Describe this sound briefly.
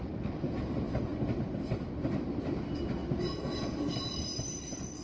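ScotRail electric multiple unit pulling out, with a steady electric hum and track rumble.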